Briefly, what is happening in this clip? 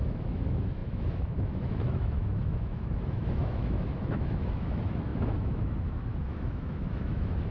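Wind buffeting a GoPro Hero7 Black's microphone during a mountain-bike ride: a loud, steady rumble with scattered short crackles.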